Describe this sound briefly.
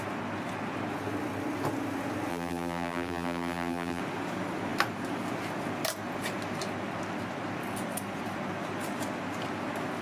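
Steady kitchen background noise with a few sharp clicks and knocks of a knife and hands working a raw whole duck on a cutting board.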